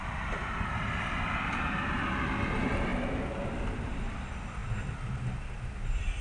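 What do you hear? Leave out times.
A vehicle going past.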